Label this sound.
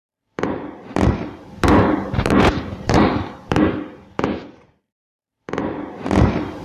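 percussive hits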